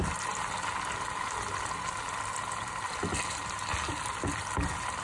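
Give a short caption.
Tomato paste frying in oil in a small stainless steel saucepan: a steady sizzle that eases slowly, with a wooden spoon stirring and knocking against the pan now and then.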